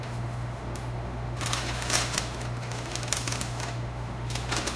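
A plastic bag crinkling and rustling in short crackly spells from about one and a half seconds in as crackers are handled, over a steady low hum.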